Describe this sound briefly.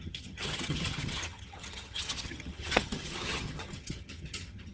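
Scattered faint rustling and clicking, with a few soft dog sounds from a Siberian husky.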